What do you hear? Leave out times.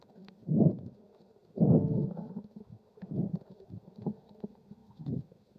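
Muffled underwater rumbling and gurgling heard through a phone sealed in a waterproof case under water.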